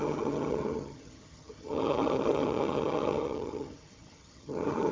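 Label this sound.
breathing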